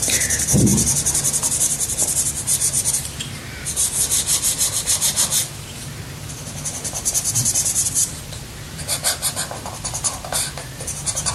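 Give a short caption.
Pencil shading on paper.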